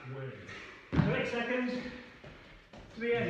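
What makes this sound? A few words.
heavy breathing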